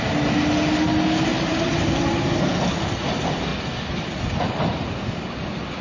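Kintetsu electric train running away from the platform, its rumble fading as it goes, with a humming tone in the first half. A single short clank comes near the end.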